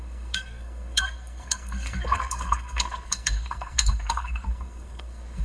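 Paintbrush being rinsed in a jar of water: a run of small splashes and clinks, beginning about half a second in and dying away shortly before the end.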